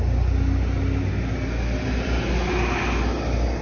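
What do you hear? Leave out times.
Buses pulling away one after another, their engines running up as they accelerate, with a whine that rises and falls as each one passes.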